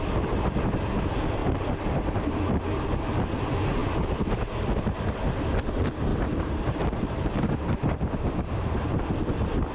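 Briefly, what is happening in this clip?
Passenger train running with the carriage window open: a steady rumble of wheels and rushing air.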